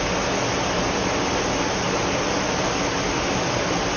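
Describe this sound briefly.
Tall waterfall falling down a rock face into a plunge pool: a steady, even rush of water that does not change.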